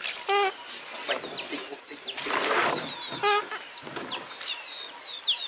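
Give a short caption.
Chickens: chicks peeping in many short, high notes throughout.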